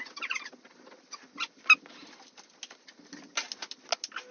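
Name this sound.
clicks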